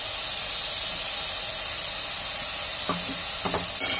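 Chopped coriander leaves sizzling in hot oil in a frying pan, a steady hiss as the leaves wilt and give up their water. A few soft knocks come near the end, then a sharp clack of the spatula against the pan as stirring starts.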